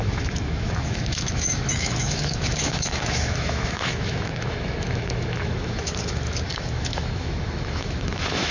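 Footsteps of a person walking on an asphalt path, with scattered light clicks over a steady low rumble.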